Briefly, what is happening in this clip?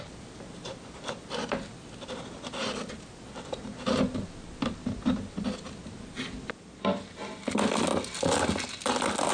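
Small stones and gravel being handled and pressed into place by hand, giving dense irregular crunching, clicking and scraping.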